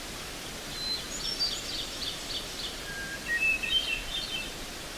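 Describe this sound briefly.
Field recording of wild songbirds singing.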